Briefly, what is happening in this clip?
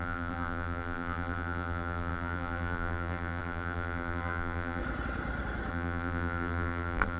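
Honda NC750X DCT's parallel-twin engine running low at a crawl.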